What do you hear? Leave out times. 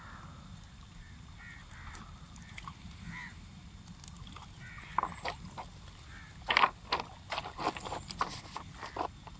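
Fish caught in a gill net splashing and thrashing in shallow water as the net is hauled onto a stony riverbank.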